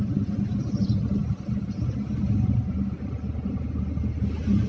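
Steady engine hum and road rumble heard from inside a moving car's cabin, a constant low drone with no sudden events.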